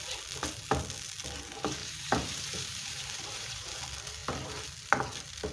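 Wooden spoon stirring a thick tomato-and-yogurt curry base in a frying pan while it sizzles steadily on the heat. The spoon knocks against the pan every second or two, loudest a little after four and a half seconds in.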